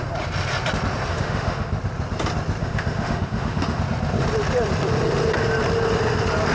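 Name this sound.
motorcycle engine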